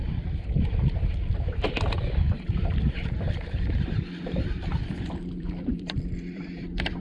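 Baitcasting reel being cranked to retrieve a topwater popper, under a steady low rumble of wind on the microphone, with a few sharp clicks.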